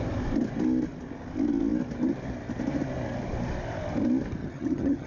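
Off-road dirt bike engine revving in short bursts, its pitch rising and falling several times as the throttle is opened and closed.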